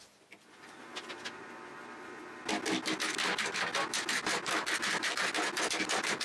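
Rapid clatter of plastic-and-steel bar clamps and spring clamps being released from a glued-up board and dropped onto a wooden workbench. It starts about two and a half seconds in, after a quiet start, and runs as many sharp clicks and knocks a second.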